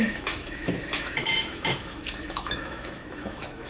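Chopsticks and spoons clinking against ceramic bowls and the hotpot pan while a meal is eaten: a few sharp, separate clinks, the loudest about one and a half seconds in, over a soft background of eating. A short voiced murmur right at the start.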